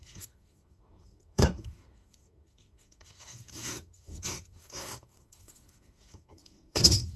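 Old book paper being torn along a metal ruler in a few short rips, with paper rustling. There is a sharp knock about one and a half seconds in and a louder short burst of paper noise near the end.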